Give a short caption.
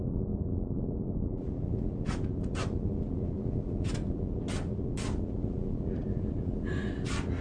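Wallpaper being ripped off a wall.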